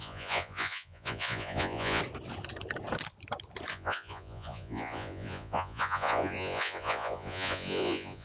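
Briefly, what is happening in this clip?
AR-15 rifles being unloaded and made safe: a scattered series of sharp metallic clicks and clacks as magazines and actions are worked.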